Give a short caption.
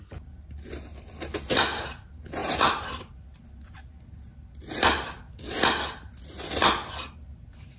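A knife peeling apple skin in many short, soft scraping strokes.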